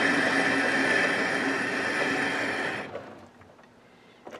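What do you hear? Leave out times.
Metal lathe cutting an internal thread in a cast iron backplate.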